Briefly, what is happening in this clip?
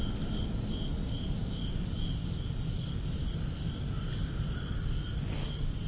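Insects chirping steadily.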